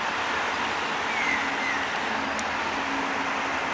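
Distant meter-gauge passenger train running away along the track, a steady rumble and hiss without a clear beat. A brief high chirp comes about a second in.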